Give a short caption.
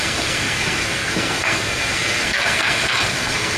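Battery-powered TrackMaster toy trains running with a steady whir on plastic track.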